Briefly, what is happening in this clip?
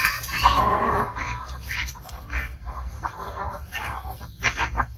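Chickens clucking: a string of short clucks.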